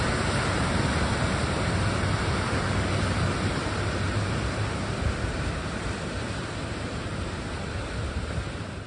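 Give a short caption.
Ocean surf breaking and washing in: a steady rushing wash that swells and eases.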